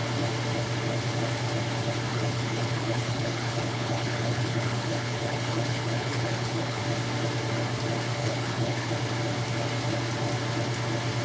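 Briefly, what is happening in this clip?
Whirlpool-built direct drive top-load washer in its spin cycle, the motor and basket running at a steady spin speed with a constant hum.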